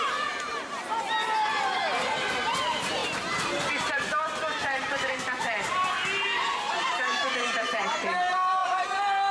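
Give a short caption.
Trackside spectators shouting and cheering skaters on, many voices overlapping.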